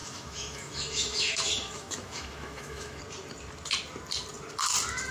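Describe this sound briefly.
A person chewing rice cake and tofu in peanut sauce, with scattered sharp clicks and taps of a spoon against a styrofoam food box.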